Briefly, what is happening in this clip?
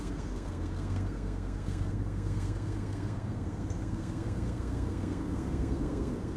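Tow vehicle's engine and tyre noise heard from inside the cabin while driving slowly with a caravan in tow, a steady low drone.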